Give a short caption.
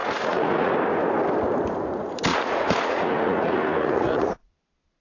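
Shotgun shots of a duck hunt.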